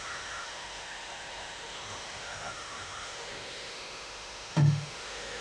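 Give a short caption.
Electric toothbrush running steadily while brushing teeth.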